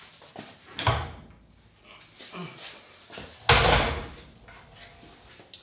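Heavy steel parts clunking as they are shifted and set down: a sharp knock about a second in, then a louder, longer clunk a little before the middle, with faint clatter between.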